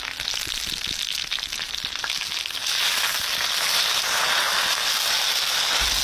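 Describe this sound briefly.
Bone-in meat leg sizzling and spitting on a hot stone slab over a wood fire.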